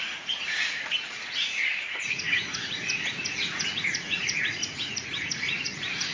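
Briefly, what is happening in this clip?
Many small songbirds chirping and singing over one another in a dense, continuous chorus.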